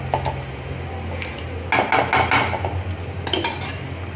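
A steel spoon clinking against a metal kadai full of thick gravy: a few light taps, then a quick run of about four sharp clinks around two seconds in as the spoon is worked and lifted out of the pan.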